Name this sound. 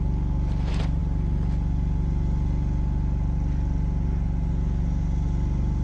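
engine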